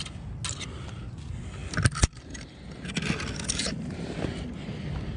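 Tree climber moving on the trunk: leaves and branches rustling and bark scraping against the camera and hands in a few short bursts, with two sharp knocks about halfway through, like climbing hardware clacking.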